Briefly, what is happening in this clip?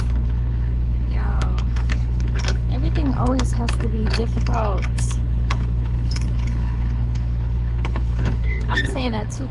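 Steady low hum of an idling diesel engine, with sharp metallic clinks and rattles from a lock and the trailer's door latch hardware being handled.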